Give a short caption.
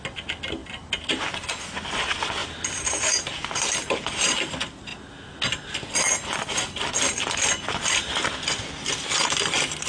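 Sharp metallic clinks and scraping in irregular flurries as a steel bar works inside a small brass lamp fitting seated on a threaded pipe.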